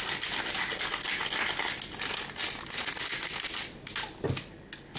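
Paper sachet of baking powder crinkling as it is handled and shaken empty over a mixing bowl: a rapid crackle for about four seconds, then quieter, with one short knock near the end.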